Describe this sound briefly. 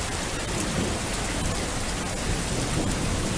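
Steady heavy rain, with low rolls of thunder.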